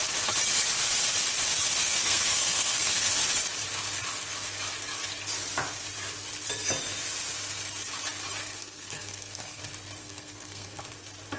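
Freshly added tomato and cashew puree sizzling in hot oil in an aluminium pan as it is stirred with a spoon. The loud sizzle drops away abruptly about three and a half seconds in, leaving a quieter sizzle with occasional scrapes of the spoon.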